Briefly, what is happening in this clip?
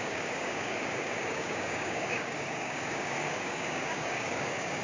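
Torrential rain pouring onto a flooded street, a steady, unbroken hiss of water.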